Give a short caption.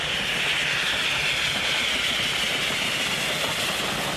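Steam locomotive hauling a passenger train comes up and crosses a timber trestle bridge, its running noise growing loud.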